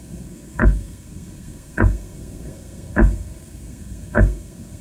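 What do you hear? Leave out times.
Ticking sound of a Samsung QLED TV's 'Gravity' ambient mode.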